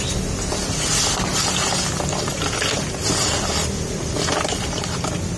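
Small wet fish being scooped by hand into a plastic cup in a plastic tub: soft, scattered pattering and light knocks.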